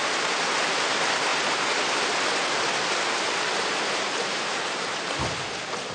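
Steady, even hiss of arena crowd noise, easing slightly near the end, with one dull thud about five seconds in.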